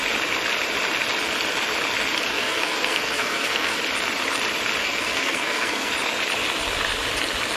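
Pond fountain spraying and falling back onto the water: a steady, even splashing hiss.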